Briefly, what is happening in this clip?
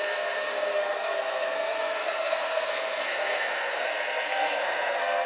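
Sound of an EMD GP9 diesel locomotive from the model's LokSound decoder speaker.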